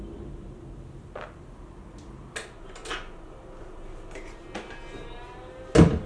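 A handful of clicks and knocks from office chair parts being handled during assembly, the seat mechanism knocking against the plastic seat base, with the loudest knock about five and a half seconds in.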